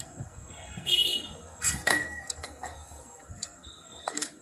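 Metal tools and engine parts clinking and scraping during hand assembly of a Honda Shine motorcycle engine: a short ringing scrape about half a second in, then sharp metallic clicks with a brief ring around one and a half seconds in, and a lighter click near the end.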